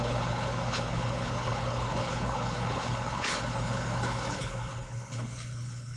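A steady low machine hum, with a few faint clicks over it, the clearest about halfway through.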